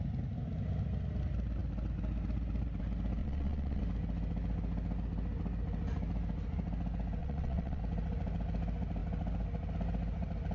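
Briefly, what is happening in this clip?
Harley-Davidson touring bike's Milwaukee-Eight 117 V-twin running at low speed and idling through a D&D 2-into-1 exhaust, loud and steady.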